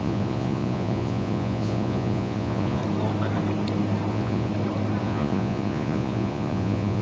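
A steady low hum from machinery, unchanging throughout, with a few faint light clinks now and then.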